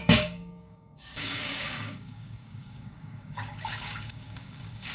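Water rushing and splashing as it is poured from a stainless steel bowl into a wok, after a sharp metallic clank of the bowl about a quarter second in; the water is loudest for about a second near the start.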